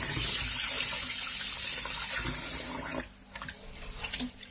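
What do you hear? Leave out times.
A kitchen tap pours into a steel bowl of rice being washed.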